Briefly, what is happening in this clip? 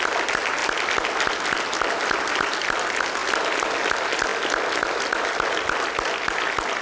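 A large audience applauding steadily.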